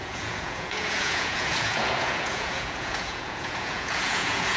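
Ice hockey play on a rink: skates scraping the ice and sticks on the puck, with a sharp crack near the end.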